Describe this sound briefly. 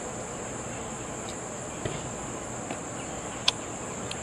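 Steady, high-pitched drone of an insect chorus.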